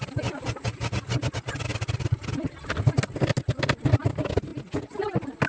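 A cordless drill bores into a plywood cabinet door. A hammer then taps a chisel into the wood in quick, irregular strokes, and the taps are loudest in the second half.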